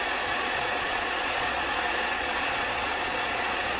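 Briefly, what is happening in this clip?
Handheld hair dryer running steadily, blowing on hair: a loud rush of air with a steady motor whine.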